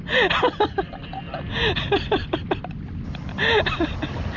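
Short, broken bursts of a man's voice, like laughing or excited calls, in clusters about a second apart. Steady wind and surf noise runs underneath and grows into a wider hiss near the end.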